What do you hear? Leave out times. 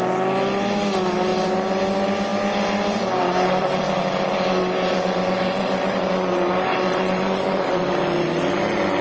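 Vehicle engine running.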